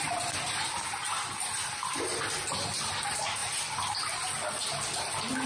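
Water dripping and trickling into a shallow cave pool: a steady watery splashing made of many small drips.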